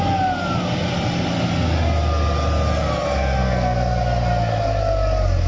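Diesel engine of a loaded FAW Jiefang dump truck labouring at crawling speed, its low drone deepening and strengthening about two seconds in and again a little later as it takes the load. High thin whines slowly fall in pitch over it.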